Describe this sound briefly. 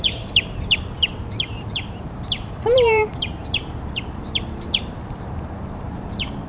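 Baby chicks peeping.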